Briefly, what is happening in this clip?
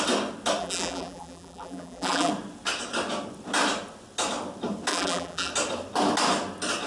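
A wrench clanking on a bolt and the galvanized sheet-steel body of a treadle chicken feeder as the treadle bar's bolt is tightened: a dozen or so sharp metallic knocks and rattles, irregularly spaced.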